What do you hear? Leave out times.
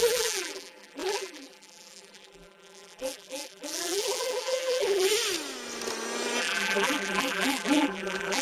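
Traxxas T-Maxx RC truck's modified 3.3 nitro engine with a drilled-out resonator pipe, revving and easing off over and over as the truck is driven, its high buzzing note rising and falling in pitch with each blip of throttle.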